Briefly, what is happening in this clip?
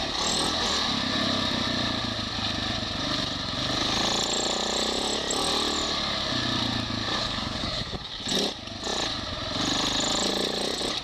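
Single-cylinder four-stroke engine of a Husaberg FE550e dirt bike running under load, its revs rising and falling as the throttle opens and shuts over trail bumps.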